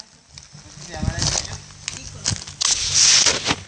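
Rustling and scraping of a phone being handled and turned around against clothing, loudest about three seconds in, with brief faint voices.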